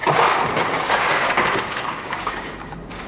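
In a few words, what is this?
crash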